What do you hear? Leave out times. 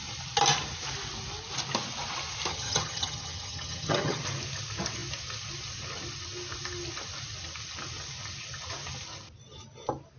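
Kaswa dough balls deep-frying in hot oil in an aluminium pot, a steady sizzle.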